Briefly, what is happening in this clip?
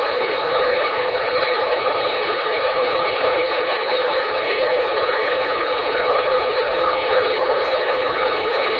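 SSB CB radio receiving on channel 38 lower sideband: its speaker gives a steady hiss of band static, with faint steady whistling tones running through it.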